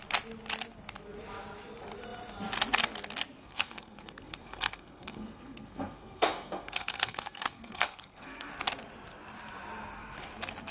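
Plastic Rubik's Cube clicking and clacking as its layers are twisted by hand, in quick runs of several turns with short pauses between them.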